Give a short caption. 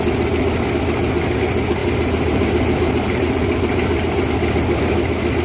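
Antonov An-2's nine-cylinder Shvetsov ASh-62 radial engine idling steadily with its four-blade propeller turning.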